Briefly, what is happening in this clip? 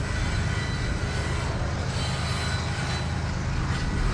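Freight train rolling past: a loud, steady low rumble of wheels on rail.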